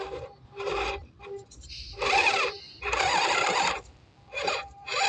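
Electric drive motor and gearbox of an MN78 Cherokee RC crawler whining in short bursts as the throttle is pulsed on a climb. There are about five bursts; the longest, about a second, comes a little after the midpoint.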